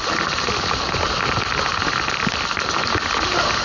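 Rain and sea spray pattering steadily, a dense crackle of small drops hitting close to the microphone.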